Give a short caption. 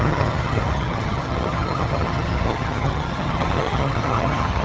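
Electric radio-controlled race trucks running around an asphalt track, their motors whining faintly, rising and falling as they drive.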